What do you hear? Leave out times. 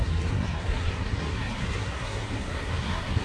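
Wind buffeting the microphone of a handlebar-mounted camera on a moving bicycle: a steady low rumble, with a couple of brief knocks late on.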